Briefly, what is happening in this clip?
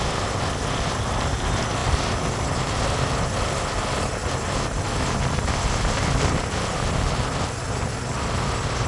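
Motorcycle cruising at a steady speed: engine and road noise with wind buffeting the microphone.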